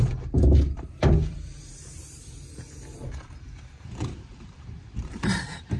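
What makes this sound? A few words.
handling noise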